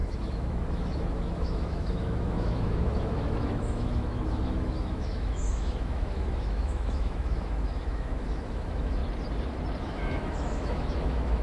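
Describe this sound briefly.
City street ambience.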